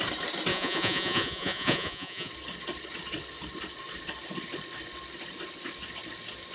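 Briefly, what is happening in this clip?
Black straight-stitch sewing machine running steadily while a seam is stitched.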